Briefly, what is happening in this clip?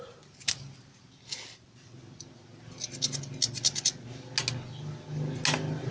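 A thin metal pick scratching and clicking against a motorcycle brake master cylinder piston and its rubber seal as the seal is pried off: scattered small clicks.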